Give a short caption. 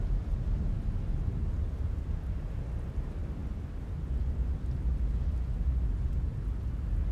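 Thunderstorm.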